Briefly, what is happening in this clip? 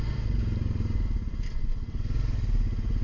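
Honda ATV's engine running as the quad rides over rough sandy dirt.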